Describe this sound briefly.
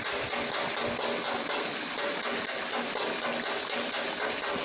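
Water from a pipe pouring and splashing onto the paddle wheel of a water-driven bird and rat scarer.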